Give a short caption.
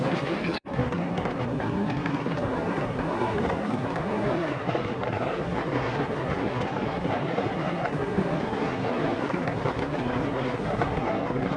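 Wind rushing over the microphone of a camera on a moving motorcycle at highway speed: a steady, even rush.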